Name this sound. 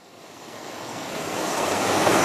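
river rapids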